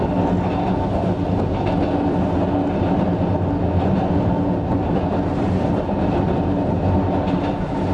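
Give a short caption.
Electric train's nose-suspended traction motors whining, heard from inside the car, the whine climbing steadily in pitch as the train gathers speed.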